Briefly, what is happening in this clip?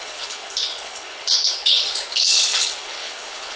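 Onion pakoda batter deep-frying in hot oil: a faint steady sizzle with irregular crackles and pops as more pieces are dropped in.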